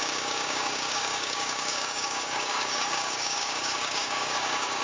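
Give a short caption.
Small gasoline engine on a homemade bandsaw mill starting up.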